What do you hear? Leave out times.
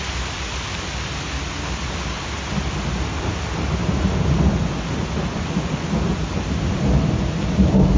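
Thunder rolling overhead.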